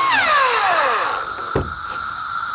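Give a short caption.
Electric belt sander sanding weathered wooden deck boards, its motor running with a high whine.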